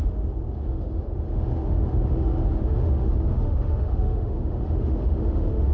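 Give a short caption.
Cabin noise of a bus travelling at highway speed.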